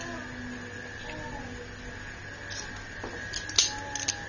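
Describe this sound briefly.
A utility knife working at the edge of a plastic polarizer sheet on a glass tabletop.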